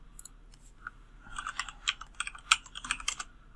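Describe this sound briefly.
Typing on a computer keyboard: a few scattered key presses.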